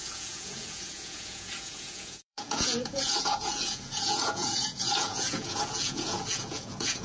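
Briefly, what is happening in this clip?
Cooking sounds in three short cuts. First a ladle is stirred in a large aluminium pot over a steady hiss.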